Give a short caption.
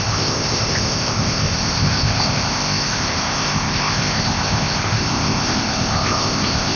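Steady high-pitched chorus of insects such as crickets or cicadas.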